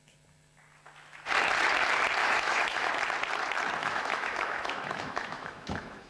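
Audience applauding. The clapping starts suddenly about one and a half seconds in after a quiet moment, holds steady, and fades away near the end.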